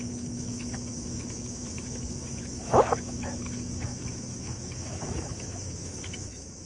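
Steady, high-pitched insect chorus, with a brief louder sound a little under halfway in.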